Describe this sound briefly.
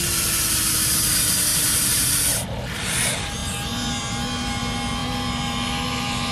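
Huina remote-control excavator's small electric motors whining as it digs.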